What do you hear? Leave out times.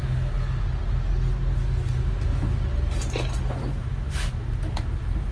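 Steady low rumble.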